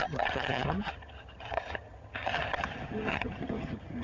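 A person's voice speaking indistinctly in short bursts, with a few sharp clicks in between.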